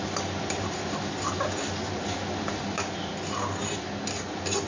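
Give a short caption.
Metal spatula stirring and scraping pigeon meat in a metal kadai, with irregular clinks against the pan over a steady sizzle as the meat fries down in the oil it has released.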